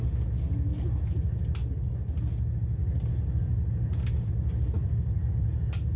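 Steady low rumble of a passenger train running, heard inside the carriage, with a few sharp clicks now and then.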